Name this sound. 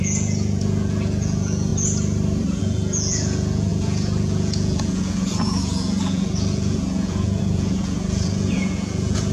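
bird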